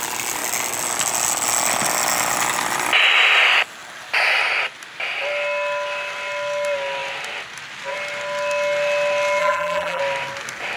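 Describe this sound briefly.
Lionel 784 O scale model steam locomotive running on its track. It gives two whistle blasts, each a steady multi-tone chord.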